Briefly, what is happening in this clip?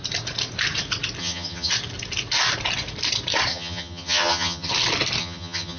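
Bowman 2020 Mega Box and its foil card packs being torn open and crinkled: a few separate sharp rips and clicks.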